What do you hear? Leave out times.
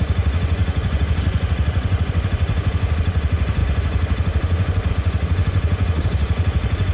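A steady low rumble of a road vehicle's engine idling, unchanging throughout.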